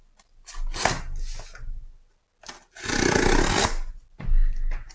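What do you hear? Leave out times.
A cardboard shipping case sealed with packing tape being opened and unpacked: tape cut and torn, cardboard flaps and boxes scraping, and thuds as the sealed boxes inside are lifted out and set down.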